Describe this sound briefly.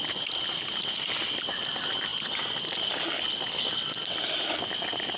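Crickets trilling steadily, with eating sounds over them.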